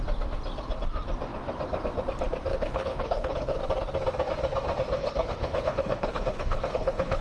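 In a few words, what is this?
steam train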